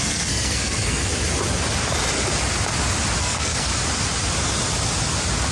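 Steady rushing of a river waterfall, an even wash of water noise, with a few faint clicks.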